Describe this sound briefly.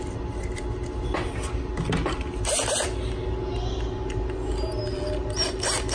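Screwdriver tightening the small terminal screws of a metal toggle switch: two short bursts of scratchy metal-on-metal turning, with a few sharp clicks and taps of the tool against the switch, over a steady low hum.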